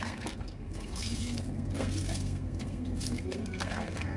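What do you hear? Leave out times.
Water poured over a motorcycle's rusty steel rear mudguard and tyre, splashing and dripping off the metal in an uneven patter.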